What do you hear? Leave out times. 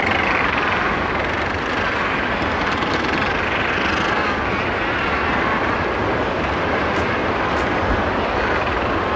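Macaroni penguin colony calling en masse, a dense and steady din over the distant wash of the sea.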